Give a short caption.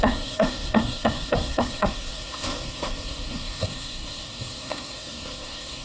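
Hollow, ringing knocks on bamboo as crossbars are driven into slots cut in bamboo posts.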